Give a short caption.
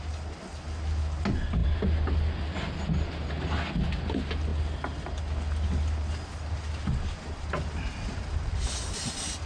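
Sheep feeding at a feed trough of grass and ration: scattered knocks and clicks as they jostle and root in the feed, over a steady low rumble.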